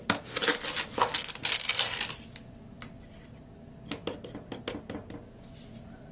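Red plastic measuring cup scooping and scraping through sugar in a plastic tub: a rapid run of scratchy clicks and knocks for about two and a half seconds, then a few scattered taps as the filled cup is lifted out.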